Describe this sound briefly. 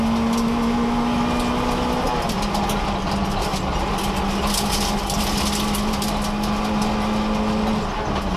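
Citroën AX rally car's engine heard from inside the cabin, driven hard on a special stage.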